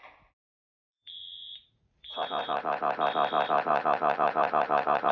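Fire alarm going off: a short high beep, then rapid, loud pulsing ringing from about one and a half seconds in, with a high tone sounding on and off over it. A brief noisy sound comes right at the start.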